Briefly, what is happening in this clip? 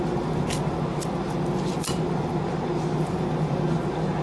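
Knife cutting along an amberjack's backbone and ribs during filleting.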